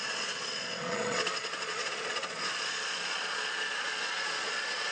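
Wood lathe spinning a walnut blank at about 2800 RPM while a lathe duplicator's cutting tip takes a light first pass along it, a steady scraping hiss of wood being cut. There is a rougher, chattering stretch about one and a half seconds in.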